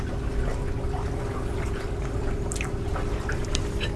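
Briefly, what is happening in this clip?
Chewing a mouthful of kimchi carrot close to the microphone, wet mouth sounds with a few small clicks, over a steady low background hum.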